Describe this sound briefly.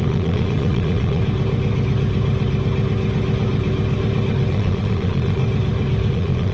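Twin-turbo big-block Chevy C10 engine idling steadily, heard from inside the stripped-out cab.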